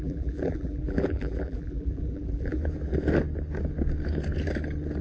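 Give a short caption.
Black plastic bag rustling and plastic toy figures clicking and clattering against each other as hands rummage through a bag of toys, over a steady low hum.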